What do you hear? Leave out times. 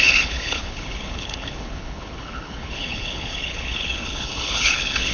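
High whine of an Arrma 6S short course RC truck's brushless motor as the truck is driven.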